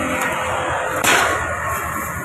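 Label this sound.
egg cracking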